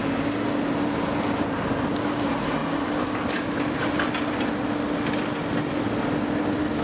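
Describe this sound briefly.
JCB 3DX backhoe loader's four-cylinder diesel engine running steadily with a constant hum while the backhoe bucket works the soil.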